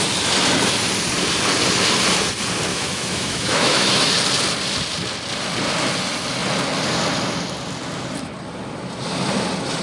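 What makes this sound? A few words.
rain storm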